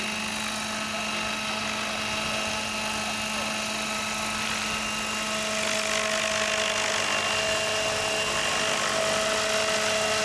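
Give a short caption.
Large radio-controlled model helicopter hovering.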